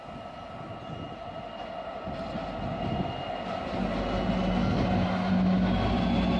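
Europorte Euro 4000 diesel-electric freight locomotive, with its EMD V16 two-stroke engine, hauling a train of hopper wagons. The sound grows steadily louder as it approaches and passes close. About two-thirds of the way in, the engine's steady low drone comes in, with a thin high whine over it.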